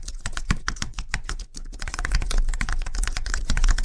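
Computer keyboard typing: a fast run of keystroke clicks, with a brief pause a little under two seconds in.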